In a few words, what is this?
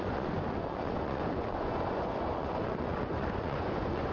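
RC plane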